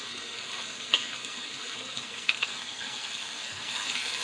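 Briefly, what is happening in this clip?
Onions and tomatoes sizzling in hot oil in a kadhai.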